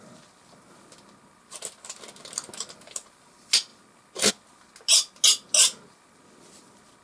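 Steel palette knife working oil paint off-canvas: soft crackly scraping, then five short, sharp scrapes of the blade between about four and six seconds in.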